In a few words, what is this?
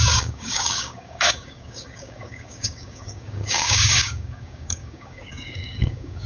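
hiss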